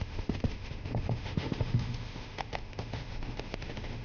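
Several people's hurried footsteps on a hard floor: a quick, irregular clatter of steps.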